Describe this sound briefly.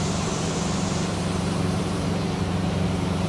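Cessna 150's four-cylinder Continental O-200 engine and propeller droning steadily in flight, heard from inside the small cabin, with an even low hum that does not change.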